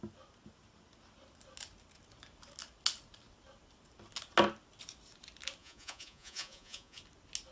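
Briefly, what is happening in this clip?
Hands at work with scissors and small plastic powder packets: scattered snips, clicks and crinkles as a candy-kit packet is cut open and handled.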